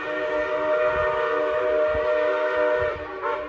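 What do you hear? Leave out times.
A steam locomotive's whistle sounds a chord of several steady tones in long held blasts.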